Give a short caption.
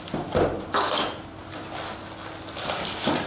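Foil-wrapped trading card packs rustling and clicking as they are handled out of a cardboard box and stacked on a table, in irregular small bursts.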